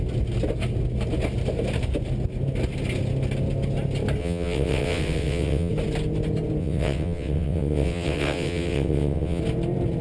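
Subaru rally car's flat-four engine pulling hard on a gravel stage, heard from inside the cabin, its pitch climbing slowly over the second half. Gravel crunches under the tyres, and stones crack and ping against the underbody throughout.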